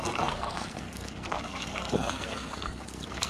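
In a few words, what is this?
canoe paddle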